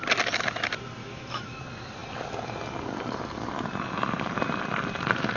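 Metal camping cookware clinks a few times, then hot tea pours from a small metal camping kettle into a mug, over a steady hiss.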